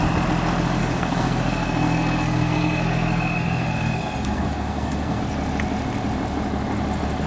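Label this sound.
truck engine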